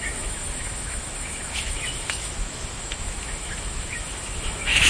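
Steady high-pitched drone of insects over a quiet wetland background, with a few faint ticks and a brief louder hiss near the end.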